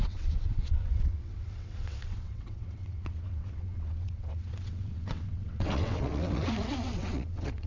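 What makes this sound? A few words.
zipper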